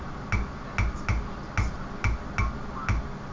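A run of faint clicks, about two a second and unevenly spaced, each with a dull knock beneath it.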